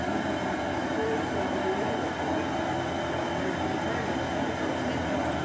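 Norfolk & Western 611, a class J steam locomotive, standing still with a loud, steady hiss and rumble.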